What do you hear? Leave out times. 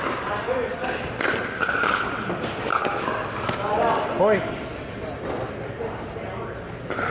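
Pickleball rallies: repeated sharp pops of paddles striking a plastic pickleball, and the ball bouncing on the hard court, echoing in a large indoor hall. Indistinct voices carry on in the background.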